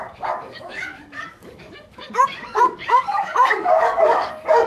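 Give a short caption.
Several small dogs barking and yipping over one another in near-continuous rapid bursts, begging for treats.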